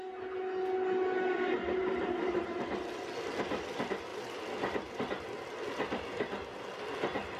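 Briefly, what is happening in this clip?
N gauge model train of 20-series passenger cars rolling past, its wheels clicking rapidly over the rail joints.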